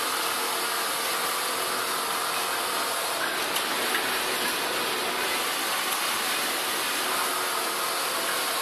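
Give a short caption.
Steady din of a garment factory floor with many industrial sewing machines running: an even mechanical whir and hiss that does not let up.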